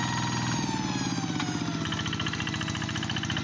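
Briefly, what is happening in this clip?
Walk-behind hand tractor's single-cylinder diesel engine running steadily under load as its cage wheels churn through flooded paddy mud.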